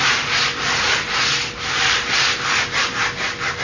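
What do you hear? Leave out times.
A scrub sponge rubbed hard back and forth on a wall in quick, repeated strokes.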